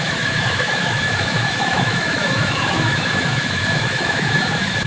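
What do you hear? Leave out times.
Steady machine noise with a low rumble and a constant high-pitched whine, holding even without any distinct knock or event.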